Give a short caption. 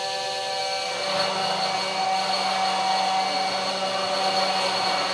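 Homemade CNC router running: the spindle motor spins steadily while the bit cuts an outline into fibreboard, over the whine of the stepper motors.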